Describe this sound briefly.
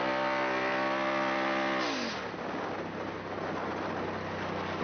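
Straight-piped exhaust of a 2018 Polaris RZR Turbo S side-by-side, its turbocharged twin-cylinder engine held at high revs under load.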